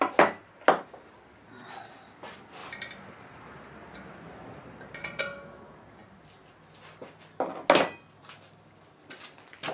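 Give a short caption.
Scattered metal clinks and knocks of hand tools against a steel propane cylinder and its brass valve fitting.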